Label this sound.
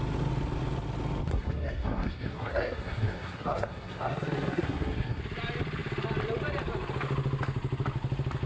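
motorcycle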